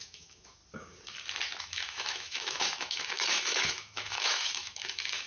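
Wrapping paper crinkling and rustling as a small wrapped gift is unwrapped by hand, a dense, irregular crackle that starts about half a second in.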